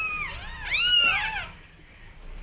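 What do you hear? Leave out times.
Newborn kittens mewing in short, high-pitched, arching cries. A cluster of small mews comes first.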